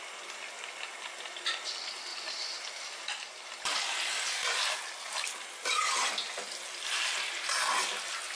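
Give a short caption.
Chicken pieces being stirred in a metal pot over the heat, with a spoon scraping and knocking against the pot and a steady sizzle between the bouts of stirring.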